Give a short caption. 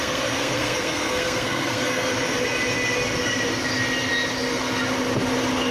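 Siemens Charger diesel-electric locomotive running, its Cummins QSK95 diesel engine holding a steady low hum over train running noise.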